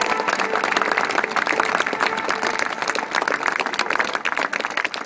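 An audience applauding: many hands clapping together.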